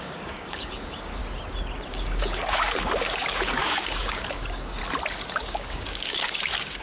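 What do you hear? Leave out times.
River water splashing and lapping around hands in the shallows as a caught asp is held and released.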